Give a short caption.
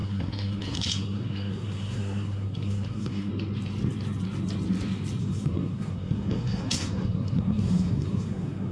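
Wet hands rolling and patting a soft mixture of minced pork and soaked bread into meatballs: faint squishing and patting, with a few sharp clicks, over a steady low hum.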